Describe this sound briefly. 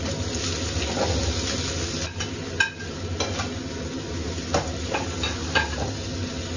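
Chopped onions and bell peppers sizzling steadily in hot oil in a wok.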